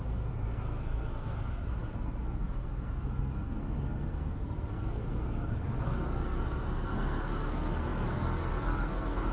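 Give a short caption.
Riding noise from a Honda Click 125i scooter: its single-cylinder four-stroke engine running steadily at road speed under a constant low rumble of wind buffeting the camera microphone, with a few brief louder swells from passing traffic.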